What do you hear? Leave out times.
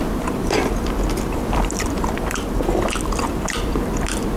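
Close-up chewing and biting of food, with many sharp, crisp crunches scattered throughout.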